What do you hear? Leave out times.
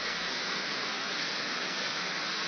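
Steady, even rush of a tall waterfall plunging down a rock face into a rocky gorge.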